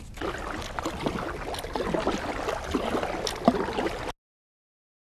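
Water gurgling and lapping around a plastic kayak, with small knocks and clicks; the sound cuts off to dead silence about four seconds in.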